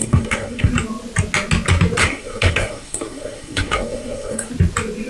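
Computer keyboard keystrokes and mouse clicks: a quick, uneven run of light taps.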